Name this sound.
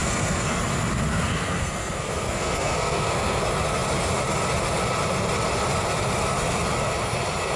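jet airliner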